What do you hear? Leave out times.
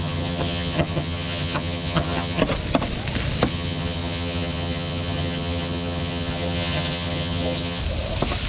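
Noodles and leafy greens sizzling on a flat steel griddle as they are stir-fried, with a metal spatula scraping and clicking against the steel.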